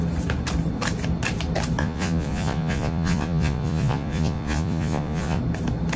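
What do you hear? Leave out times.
A deck of tarot cards being shuffled by hand.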